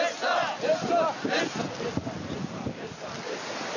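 A group of men shouting the rhythmic call "essa" in unison, about five shouts in quick succession that stop about halfway through. After that come wind on the microphone and surf.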